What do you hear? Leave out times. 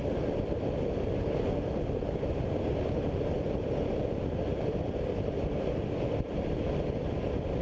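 Ultralight trike's engine and rear pusher propeller running steadily in cruise flight, a continuous drone mixed with wind rushing over the microphone.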